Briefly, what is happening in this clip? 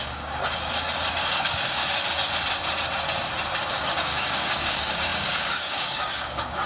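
Shantui SD16 crawler bulldozer working, its steel tracks squealing with a high whine that comes and goes over a steady clanking rattle.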